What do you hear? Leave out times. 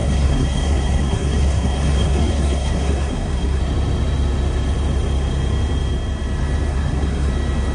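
Helicopter in flight heard from inside the cabin: a steady, loud low drone from the rotor and engine.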